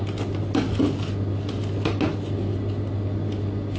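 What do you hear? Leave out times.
Plastic food packaging being handled, a clear dome-lidded tub of cherry tomatoes and wrapped cucumbers, giving a run of sharp clicks and crinkles over a low steady hum.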